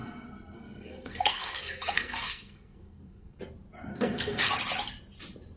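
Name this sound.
sink water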